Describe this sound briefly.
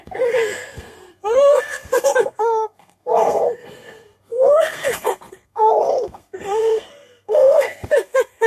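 A baby about four months old laughing in a string of short, high-pitched bursts, with breathy gasps between them.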